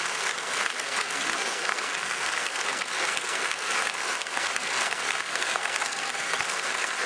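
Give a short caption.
Large concert audience applauding steadily.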